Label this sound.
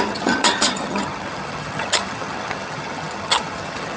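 kindling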